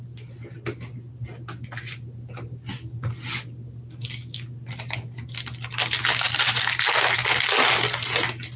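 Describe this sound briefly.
A sealed foil trading-card pack (2021 Bowman Chrome) being torn open.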